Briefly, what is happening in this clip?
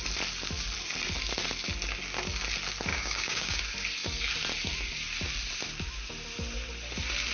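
Chicken thighs searing skin-side down in hot olive oil in a frying pan over high heat.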